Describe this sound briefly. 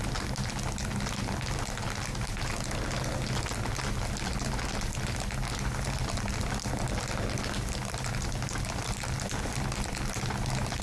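Paper headrest cover of a chiropractic table crinkling and rustling under the head as hands work the neck, in many small crackles.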